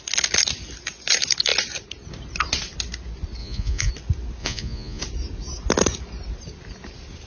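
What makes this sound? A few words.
fork whisking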